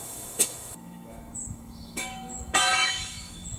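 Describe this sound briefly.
Scattered metal knocks and clicks.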